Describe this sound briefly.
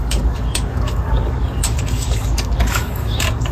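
Ratchet and socket extension unscrewing a spark plug from an engine's cylinder head: scattered irregular clicks and light metal taps over a steady low rumble.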